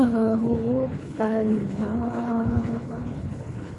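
A single voice slowly chanting "Allah" in long, drawn-out sung notes, a devotional zikr. One note falls and ends about a second in, and the next is held for about two seconds before fading.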